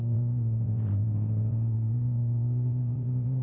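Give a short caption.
Loud 2.3-litre turbocharged four-cylinder of a Mustang EcoBoost running through an MRT off-road turbo-back exhaust with no catalytic converter, under acceleration. Its pitch climbs.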